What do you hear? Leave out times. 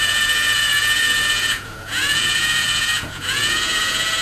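Geared electric motors of a Lego Mindstorms robotic arm whining in about six separate runs as the arm lifts a bottle.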